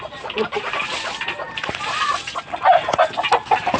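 Chickens clucking, with short calls scattered through and the loudest ones about two and a half seconds in.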